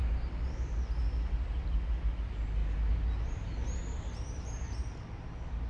all the mornings of the ... - jun 5 2013 wednesday 07:13